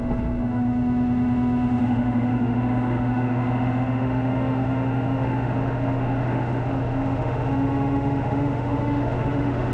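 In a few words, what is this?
car engine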